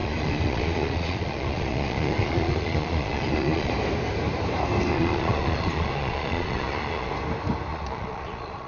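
Indian Railways passenger coaches rolling past close by, their wheels clattering over the rail joints. Over the last couple of seconds the rumble fades as the end of the train draws away.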